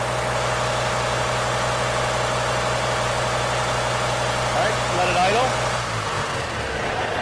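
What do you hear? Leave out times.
Diesel engine of a Class 8 truck idling steadily while its alternator's charging output is tested.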